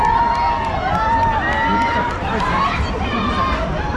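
Riders on a swinging pendulum fairground ride shouting and screaming, several voices overlapping in long rising-and-falling calls over a steady low rumble.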